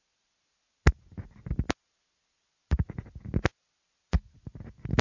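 Shure SV100 handheld dynamic microphone's on-off switch flicked softly on and off three times, heard through the mic itself. Each time there is a click, under a second of faint handling rustle, then another click, and the sound cuts to dead silence as the mic is switched off.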